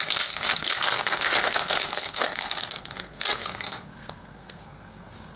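Empty foil booster-pack wrapper being crumpled and twisted in the hands: a dense crackling crinkle that stops about three and a half seconds in.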